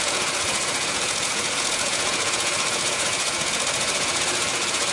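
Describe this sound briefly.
Multi-needle embroidery machine stitching a fill at full speed: a fast, even needle clatter with a steady mechanical hum, unbroken throughout.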